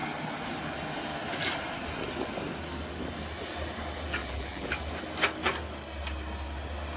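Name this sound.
excavator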